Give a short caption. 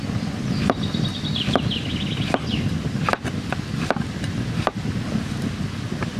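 A large knife chopping a zucchini into rounds on a wooden board.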